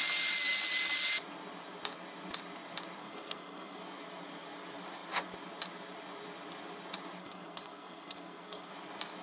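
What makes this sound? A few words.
metalworking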